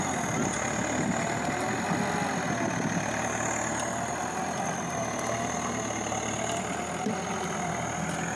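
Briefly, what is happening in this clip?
Massey Ferguson tractor's diesel engine running steadily as it pulls a loaded cassava trailer over hard, dry ground.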